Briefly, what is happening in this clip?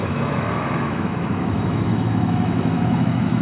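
Cars driving past on a busy road, their engines running continuously.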